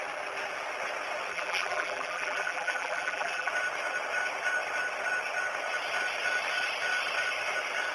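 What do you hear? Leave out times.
Sound-equipped model diesel locomotive standing still, its speaker playing a steady idling engine sound.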